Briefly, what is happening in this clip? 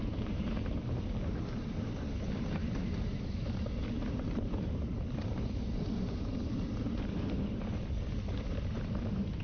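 Engine running steadily as a loud low rumble, with wind noise on the microphone.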